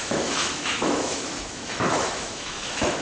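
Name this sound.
footsteps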